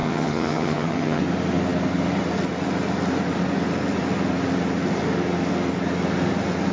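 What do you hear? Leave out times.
Cessna 172SP's four-cylinder Lycoming engine and propeller droning steadily in cruise flight, heard from inside the cabin.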